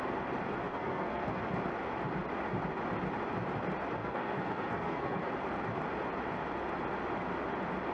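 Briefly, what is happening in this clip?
Steady road and tyre noise of a car driving at speed, heard from inside the cabin through a dashcam microphone.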